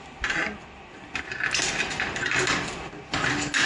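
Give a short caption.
A cockatoo's beak working at a Lego boat hull, with plastic Lego bricks clicking, snapping and clattering on a wooden table in irregular runs.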